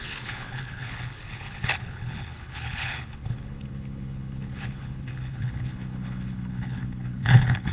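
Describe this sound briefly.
Ski-Doo Summit 800 two-stroke snowmobile engine running under throttle through deep powder.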